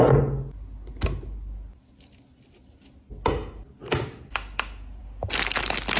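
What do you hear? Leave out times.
Food containers and lids being handled: a series of sharp knocks and taps.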